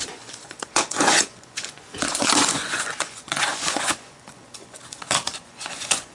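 A cardboard shipping box being handled and its packing tape slit open with a small metal tool: irregular scrapes, rustles and knocks of cardboard. There is a sharp click about a second in, and the loudest scraping comes about two and a half seconds in.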